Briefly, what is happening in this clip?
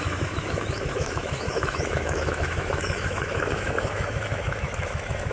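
Water running steadily from a hose pipe into a burrow hole in the ground, over a low steady rumble.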